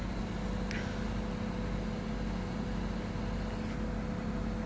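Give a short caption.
The MAN truck's diesel engine runs steadily under load, powering the hydraulics of the truck-mounted Schwing Stetter concrete pump as its boom is raised. It makes a continuous drone with a constant hum.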